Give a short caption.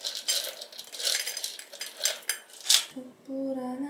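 Kitchen prep clatter at a stone countertop: a ceramic bowl and spoon clinking, a plastic jar's lid twisted off, and granola poured into the bowl in a run of small rattling ticks.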